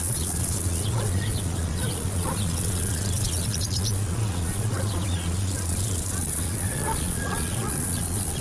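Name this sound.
cricket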